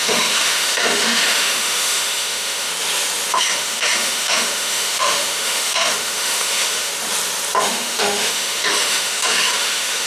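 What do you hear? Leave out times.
Chopped cabbage and vegetables frying in oil in a stainless steel skillet, sizzling steadily while being stirred.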